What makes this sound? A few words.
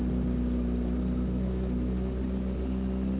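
motorcycle engine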